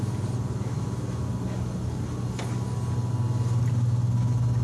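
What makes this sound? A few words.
hum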